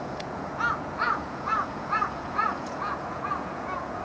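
A crow cawing: a run of about eight harsh caws, roughly two a second, starting under a second in and fading toward the end.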